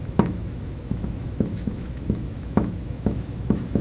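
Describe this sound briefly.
Felt-tip marker writing on a glass lightboard: faint, irregular taps and squeaks as the tip touches down and moves across the glass.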